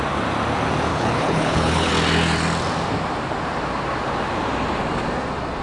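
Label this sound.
traffic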